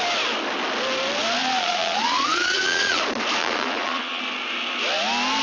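FPV racing quadcopter's ZMX 2206 2300kv brushless motors and DAL 5x4x4 propellers whining, heard from the camera on board. The pitch rises and falls with the throttle. The throttle drops off briefly about four seconds in, quieter and lower, then comes back up.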